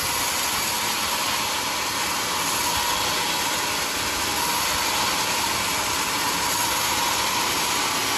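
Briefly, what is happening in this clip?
Homemade band sawmill's blade cutting lengthwise through a large teak stump, a steady rushing noise that holds without a break.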